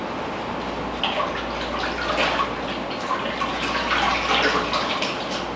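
Water from a kitchen tap splashing in the sink as a sponge is rinsed out, in irregular splashes over a steady background hiss.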